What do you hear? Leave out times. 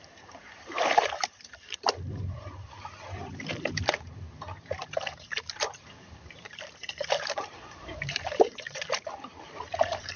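Hands crumbling lumps of wet sand into a basin of water and squeezing the muddy mixture, with irregular splashes and sloshing.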